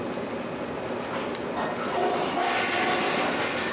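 A Legend Leopard kitten gives a short, quiet mew a little past halfway, with soft rustling around it and a faint steady high whine underneath.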